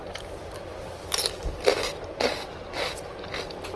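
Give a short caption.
A person chewing crunchy raw bitter gourd (pare) close to the microphone.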